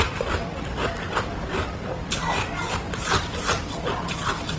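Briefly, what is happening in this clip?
Freezer frost being bitten and chewed: a rapid, irregular run of crisp crunches and crackles.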